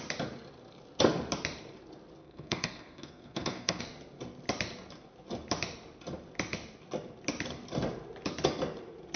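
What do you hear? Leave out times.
SRAM Eagle 1x12 bicycle drivetrain shifting on a work stand: the chain runs over the spinning cassette and clicks and clatters as it moves from cog to cog.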